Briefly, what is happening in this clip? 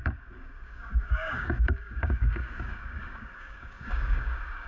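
Ice hockey play from the goalie's mask: skate blades scraping the ice and sticks and puck clacking, with many sharp knocks scattered through, over a steady rink hum.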